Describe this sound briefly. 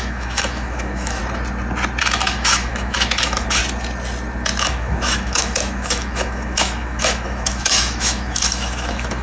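Scissors snipping through a photo print: soft, irregular clicks and snips of the blades and paper, in bursts with short pauses, over a faint steady low hum.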